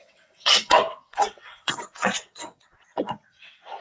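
A string of light clicks and knocks as a jigger of coconut rum is poured over ice in a glass tumbler and the jigger and a drink can are handled on a wooden tabletop. The two loudest knocks come about a second in, with fainter ones after.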